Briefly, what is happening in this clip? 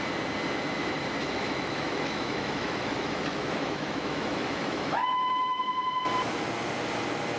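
Asahi AP-128L automatic die-cutting press running: a continuous mechanical clatter and rumble from the press and its suction sheet feeder.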